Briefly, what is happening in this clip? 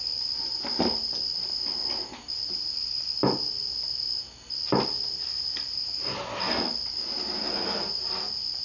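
A cricket trilling: a steady high tone in long stretches with short breaks. Under it, shuffling and a few sharp knocks.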